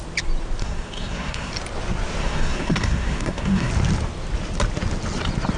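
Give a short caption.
Hunting gear being handled and packed into a canvas bag: scattered clicks and knocks of hard items, with rustling and a few low thuds. Birds chirp faintly in the background.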